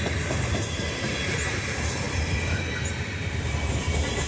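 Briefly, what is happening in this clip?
Freight train passing close by.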